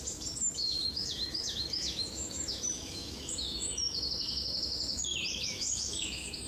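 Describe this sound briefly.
A chorus of many birds calling at once.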